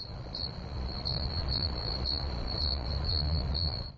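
Crickets chirping, a steady high trill pulsing about twice a second over a low background rumble. It starts and stops abruptly.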